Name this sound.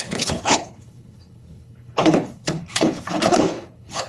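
lathe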